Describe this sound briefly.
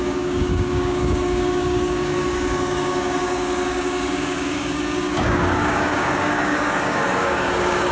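Balemaster 4230G-8 auto-tie baler running, its hydraulic power unit humming steadily.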